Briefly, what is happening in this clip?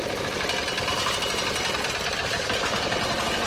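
Small single-cylinder air-cooled diesel engine, new, running steadily with a fast, even beat that holds unchanged throughout.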